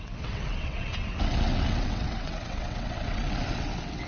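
A heavy truck's engine running, with a low rumble and road noise that swell in the middle and ease off near the end.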